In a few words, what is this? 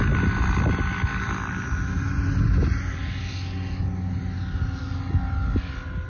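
RC helicopter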